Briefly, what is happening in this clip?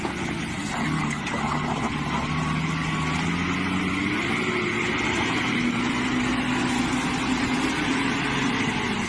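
Light box truck's engine straining hard on a steep dirt climb, its revs rising and falling.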